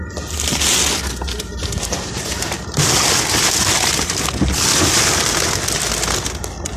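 Plastic shopping bags rustling and crinkling as they are handled, in several bursts, the loudest a little after two and a half seconds in and again around four and a half seconds in.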